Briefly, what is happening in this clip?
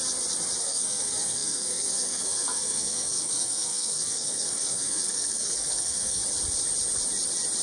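A steady, high-pitched drone of calling insects with a fast pulsing texture, unbroken throughout.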